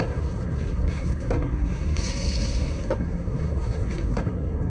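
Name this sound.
fishing reel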